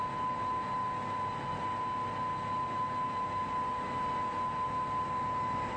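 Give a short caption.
Motorboat running at high speed: steady engine drone under the rush of wind and water, with a constant high-pitched whine over the top.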